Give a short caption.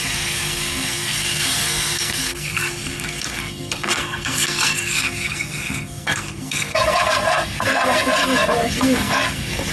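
Sugar and water sizzling in a pan on a gas flame with a steady hiss.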